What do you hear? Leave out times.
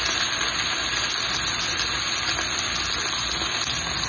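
Chopped garlic and ginger sizzling in hot oil in a nonstick pot.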